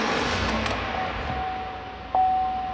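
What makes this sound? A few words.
truck engine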